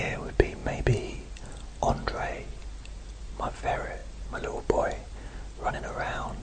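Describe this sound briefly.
A man whispering in short phrases, with brief pauses between them.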